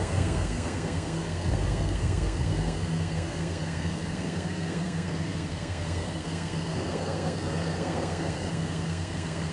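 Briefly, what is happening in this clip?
Self-serve car wash pressure wand spraying water onto a car: a steady hiss of spray over a loud low drone from the wash equipment.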